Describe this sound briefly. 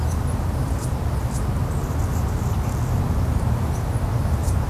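Outdoor pond-side ambience: a steady low rumble with scattered faint, very high-pitched chirps and ticks above it.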